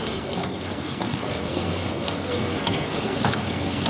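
A long-handled metal ladle stirring and scraping a wok, clinking against the metal at irregular moments, over a steady hiss of a high gas flame and frying food.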